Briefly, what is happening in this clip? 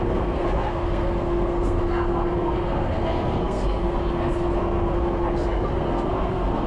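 Automated airport people-mover train accelerating after departure.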